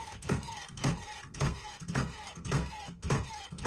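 Milwaukee M18 Fuel cordless framing nailer driving 21-degree plastic-collated nails into wood in rapid succession: eight sharp shots, nearly two a second, each followed by a short falling whine. Every shot fires without hesitation or misfire, so the converted 21-degree magazine is feeding properly.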